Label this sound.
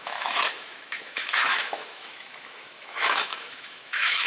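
book pages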